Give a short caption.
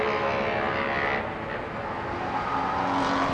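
The turbocharged four-cylinder engine of a Mitsubishi Lancer Evolution VIII (CT9A) time-attack car running hard on track. Its pitch climbs through the gears and drops again as it slows for corners. The sound breaks off abruptly a few times.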